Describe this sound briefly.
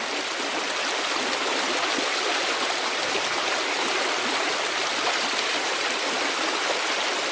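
Running river water, a steady even rush with no breaks.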